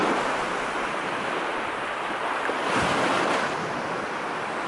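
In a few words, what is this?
waves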